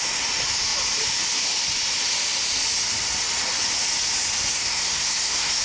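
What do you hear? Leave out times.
Steam hissing from the open cylinder drain cocks of Puffing Billy's NA class narrow-gauge tank locomotive 8A as it starts away, clearing condensate from the cylinders.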